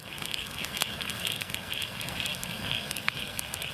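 Large wood campfire burning, crackling with many sharp snaps and pops over a steady hiss, fading in at the start. A faint high chirp pulses about three times a second behind it.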